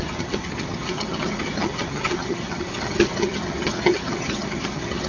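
A metal utensil whisking Dalgona coffee by hand in a ceramic bowl: faint, quick, irregular clicking and tapping against the bowl as the coffee mixture is beaten to a foam.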